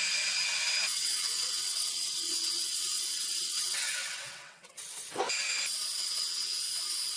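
Metal lathe turning a steel bar, the tool cutting the metal with a steady high hiss and whine. The sound dies away for about a second midway and resumes, shifting briefly again near the end.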